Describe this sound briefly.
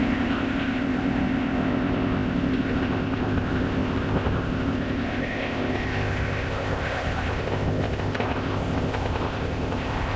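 Outboard motor of a small open fishing boat running steadily at cruising speed, under a continuous rush of water and wind.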